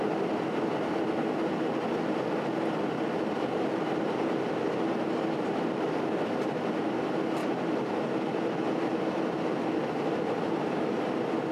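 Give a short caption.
Steady cabin noise inside a Boeing 737-700 in flight: its CFM56-7B jet engines and the airflow over the fuselage make an even rushing noise with a low steady hum under it.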